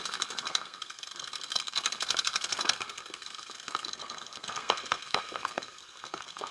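Paintball markers firing rapid strings of shots, a fast, even popping many times a second, loudest about one and a half to three seconds in.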